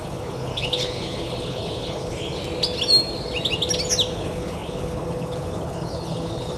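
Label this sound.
songbird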